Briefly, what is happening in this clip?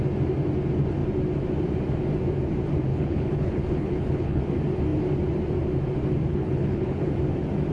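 Steady flight-deck noise of a Boeing 777-300ER in descent: an even rush of airflow and air conditioning over a low, steady hum that does not change.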